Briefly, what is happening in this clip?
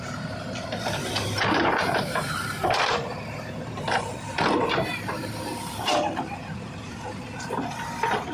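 JCB 3DX backhoe loader at work: its diesel engine runs steadily while the bucket scrapes into soil, with about half a dozen sharp metal clanks spread through the digging.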